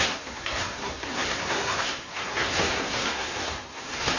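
Rustling and handling noise of a folded camping chair's blue fabric as hands work it, with soft scrapes and brushes throughout and a louder one at the start.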